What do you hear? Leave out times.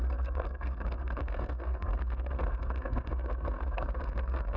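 Steady wind rush buffeting a handlebar-mounted camera's microphone, over the rumble of wheels rolling fast on a rough dirt track, with scattered small ticks and rattles from the ride.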